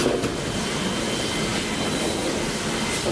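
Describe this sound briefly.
Sawmill machinery running: the multisaw line and its chain transfer conveyors keep up a steady metallic clatter as they move sawn boards, with scattered knocks and a few brief high squeals.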